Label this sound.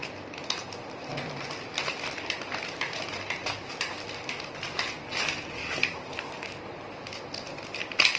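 plastic packaging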